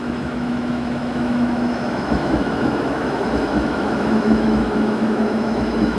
Soundscapes > Urban
voice 30-11-2025 1 tram
Rattikka, Tram, TramInTampere